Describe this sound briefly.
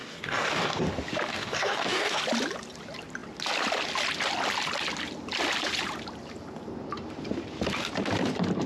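A hooked northern pike thrashing and splashing at the surface beside a kayak as it is brought in and grabbed by hand.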